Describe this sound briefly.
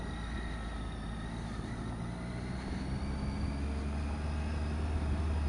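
Motorcycle engine running under way, with a steady low rumble of wind on the microphone.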